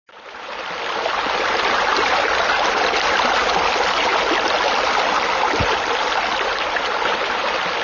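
Steady running, splashing water, fading in just after the start and fading out at the end.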